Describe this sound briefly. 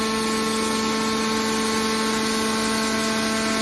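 Hydraulic power unit of a large scrap metal baler running: a steady, even hum and whine from its electric motor and pump while the press lid folds down onto the charge. Before that there is a short stretch of rougher noise.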